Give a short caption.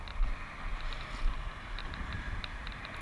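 Wind buffeting the microphone.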